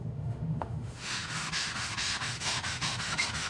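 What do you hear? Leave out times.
Magic Eraser melamine foam sponge rubbed back and forth on a wood-grain desktop, a dry scrubbing sound as it wipes off oily grime.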